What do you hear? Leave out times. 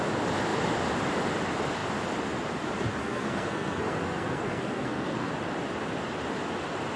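Ocean surf breaking and washing up a sandy beach, a steady rush that swells and eases.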